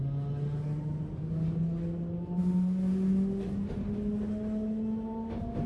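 Electric train pulling away: its motor whine climbs in distinct steps of pitch as it gathers speed, with a few sharp clicks near the end.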